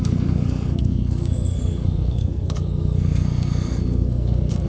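A boat motor running steadily, a low even hum, with a few light clicks on top.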